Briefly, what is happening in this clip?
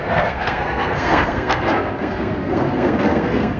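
F/A-18 Super Hornet twin-engine jet making a loud, steady roar with rapid crackles during its display pass.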